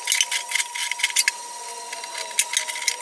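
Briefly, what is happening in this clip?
Sped-up hand filing on a cast-iron lathe tailstock: quick, irregular metal scrapes and clicks as the brazed crack repair is worked down. A faint steady high tone runs underneath.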